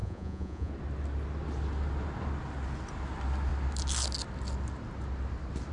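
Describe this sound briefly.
Hands handling a small FPV cinewhoop drone, a GEPRC Cinelog 35, while fitting its battery and strap: scattered clicks and rustling.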